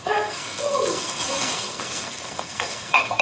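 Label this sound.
frying pan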